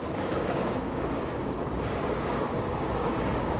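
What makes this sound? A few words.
train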